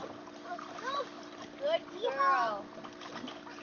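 Toddlers splashing and wading in water in a plastic wading pool, with short high-pitched child vocalizations about a second in and again around two seconds in.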